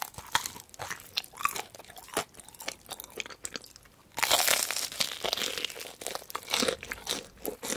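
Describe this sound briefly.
Close-miked biting and chewing of crispy-coated fried chicken (BBQ Golden Olive).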